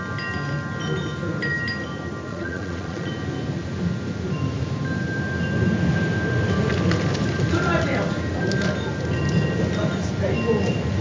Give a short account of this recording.
I noticed a bell tower at the top of the street and wanted to hear the clock strike the hour. We wandered up there and noticed the sound of some wind chimes hanging outside a shop marked "tiny book store". It was a very windy day but I managed to get into a corner against the thick church walls to shield my recorder from the worst of the blasts. This gives the recording a bit of a claustrophobic feeling I think, as you can hear sounds reflecting back from a thick stone wall in a confined area. Alas with EDIROL R-09 and its little fluffy wind cover there is not much more to be done other than trying to find a non-windy spot! A pigeon started cooing, some people passed by, chatting, and our paper bag from Simon's pie shop rustled in the wind. The clock struck the hour about three minutes past the hour.